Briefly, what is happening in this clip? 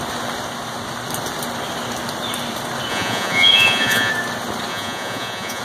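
Steady rain falling, with a bird calling over it.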